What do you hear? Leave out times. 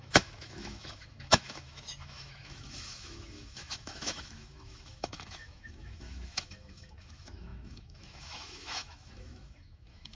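Hands and a knife working at a cut banana plant: leaves and stems rustling.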